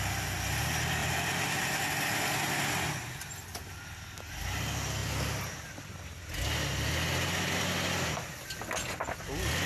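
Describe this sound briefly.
Jeep Wrangler TJ engine revving in about five separate bursts as it crawls over rocks at low speed, the pitch rising and falling with each push of the throttle.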